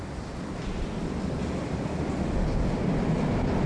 Soundscape of a railway bridge and the river
February 2011